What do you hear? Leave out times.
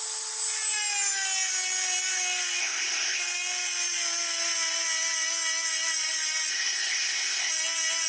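Handheld rotary tool grinding a steel knife blank with a small grinding stone: a steady high motor whine with a grinding hiss.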